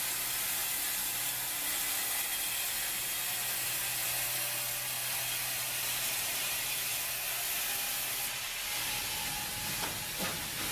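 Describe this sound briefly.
Wravor log band sawmill running.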